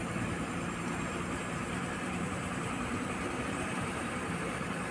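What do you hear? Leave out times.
Old Tata bus's diesel engine running steadily under way, heard from on board.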